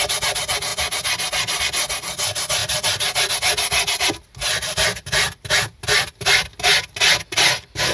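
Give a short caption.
Hand-held cleaning tool rubbing over a small wet, soapy rug.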